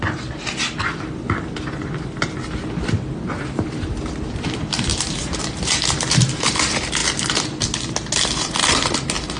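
Foil wrapper of a baseball card pack crinkling as it is handled and torn open: faint rustles at first, then a denser run of crackling from about halfway in, loudest near the end.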